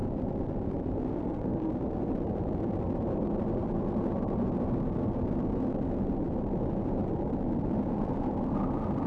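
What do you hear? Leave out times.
A loud, steady low rumble with nothing heard above it.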